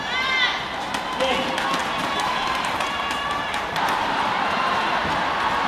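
Badminton court sounds between rallies: court shoes squeak on the mat just after the start and again about three seconds in, over a steady murmur of voices in the hall.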